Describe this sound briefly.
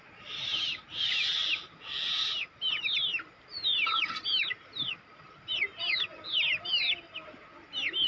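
Many short, high chirps sweeping downward in quick succession, from several small birds or chicks at once.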